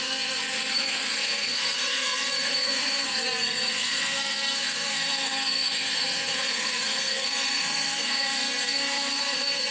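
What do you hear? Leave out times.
Small electric motor and rotors of a toy remote-control helicopter whirring steadily.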